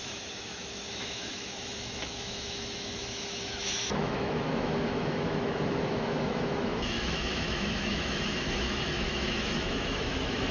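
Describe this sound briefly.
Small Cuban sugar-mill steam locomotive working: a steady hiss of steam with a slow, regular beat and a held steady tone.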